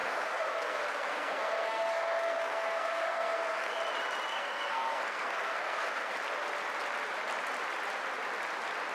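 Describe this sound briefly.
Sustained applause from a large audience in a big hall.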